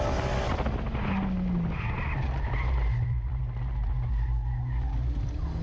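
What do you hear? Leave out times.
Turbocharged Toyota AE86 heard from inside the cabin, its engine revving up and falling back again and again as it is driven hard around a tight circuit. The tyres squeal in places through the corners.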